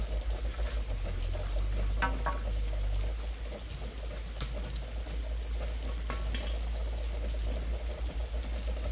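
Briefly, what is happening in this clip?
Water running or trickling steadily over a low steady rumble, with a few light knocks.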